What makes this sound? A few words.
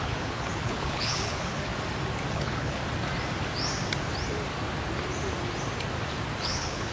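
bird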